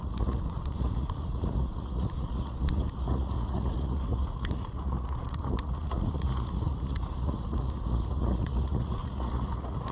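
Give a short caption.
Wind buffeting the mountain biker's camera microphone while the bike's tyres roll fast over gravel and dirt trail, with many small knocks and rattles from the bike on the rough ground.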